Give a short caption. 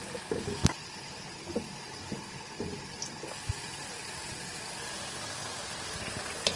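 Pakoras deep-frying in hot oil, a steady sizzle.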